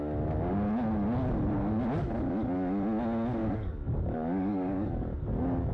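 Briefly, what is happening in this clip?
Off-road motorcycle (dirt bike) engine being ridden hard, its pitch rising and falling again and again as the throttle is opened and closed, over a steady rumble. Occasional sharp knocks and clatter cut through, a few times across the stretch.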